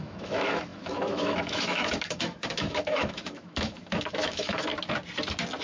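Barracuda thrashing on a fiberglass boat deck, its body slapping and knocking against the floor in a rapid, irregular run.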